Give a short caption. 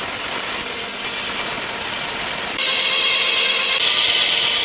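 Large vertical band saw running and ripping thick wooden planks lengthwise.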